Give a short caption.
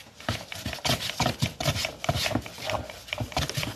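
Long thin wooden rolling pin knocking and rolling on a floured wooden board as a sheet of dough is rolled thin.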